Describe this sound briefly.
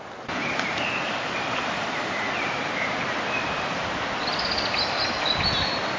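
A shallow mountain river running over stones.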